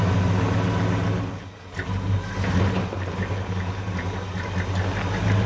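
1969 Chevy C10 pickup's engine running steadily, newly brought back to running order after sitting 15 years without starting. Its level dips briefly about one and a half seconds in, then picks back up.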